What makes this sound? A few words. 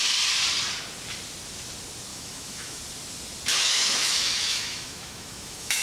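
power screwdriver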